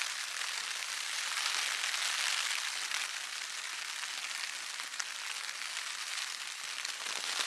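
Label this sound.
rain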